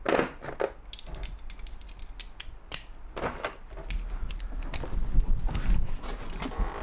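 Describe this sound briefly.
Metal sockets and a ratchet handled in a plastic socket-set case: a string of clacks and knocks.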